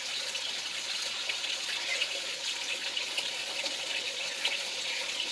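Steady splashing of water: a thin stream pouring into a shallow pond, with drops of switched-on artificial rain pattering on the surface as many small ticks.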